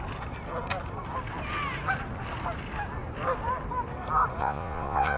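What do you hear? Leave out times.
A flock of geese honking: many short calls overlapping one another without a break.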